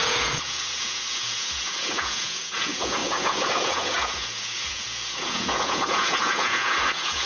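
CNC plasma cutter torch cutting quarter-inch copper plate: after a brief steady tone, the arc comes on about half a second in as a loud, steady hiss that holds until near the end.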